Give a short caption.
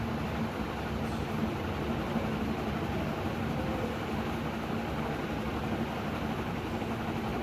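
Ceiling fan running: a steady rush of air with a low, even motor hum.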